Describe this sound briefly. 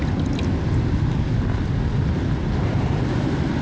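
Wind buffeting an action-camera microphone over the sea washing on the rocks: a steady low rumble and hiss.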